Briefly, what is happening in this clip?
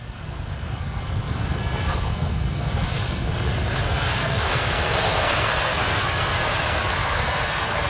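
Boeing 747 freighter on its landing rollout: the noise of its four turbofan engines, which fits reverse thrust just after touchdown.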